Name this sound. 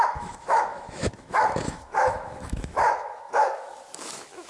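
dog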